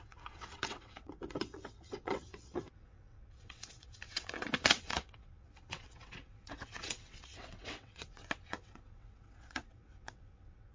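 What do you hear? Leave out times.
Sticker backing and protective plastic film being peeled from a plastic toy make-up suitcase, in a run of short ripping peels.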